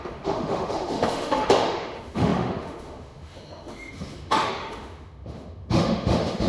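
Irregular thumps and knocks of laminate panels being handled and set down, about nine in all, each ringing on briefly in a large, echoing room.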